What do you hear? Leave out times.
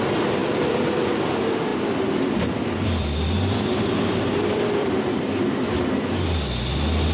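Hino 500 truck's diesel engine running under way, heard from inside the cab, its note drifting up and down with engine speed, with stretches of heavier low rumble.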